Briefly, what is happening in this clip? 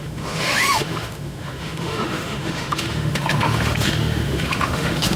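Zip on a carp retention sling being pulled along in several rasping strokes.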